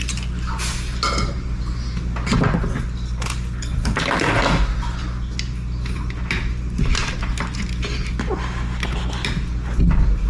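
Metal hand tools clinking and clattering on a workbench, with scattered sharp clicks as small side cutters trim wire leads on a soldered perfboard. The loudest clatter comes about four seconds in, and a sharp click near the end. A steady low hum runs underneath.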